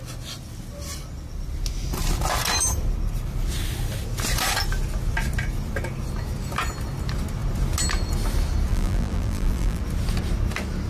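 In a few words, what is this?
metal tools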